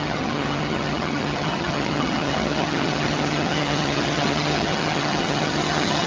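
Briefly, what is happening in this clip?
A 500 series Shinkansen pulling away from the platform under power, its Toshiba GTO-VVVF inverter still in original, unrefurbished form.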